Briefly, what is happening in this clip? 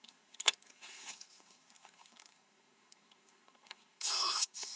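Handling noise on a workbench: light clicks, taps and rattles of cables and small wood pieces being fitted. Late on, a cordless drill runs in two short bursts, driving screws into the wood.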